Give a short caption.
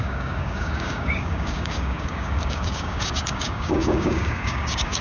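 Knife blade cutting and scraping deer hide away from the skull at the antler base.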